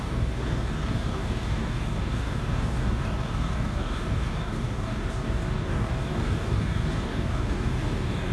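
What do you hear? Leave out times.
Helicopter in flight heard from inside the cabin: a steady, loud drone of rotor and engine, with a thin high whine running above it.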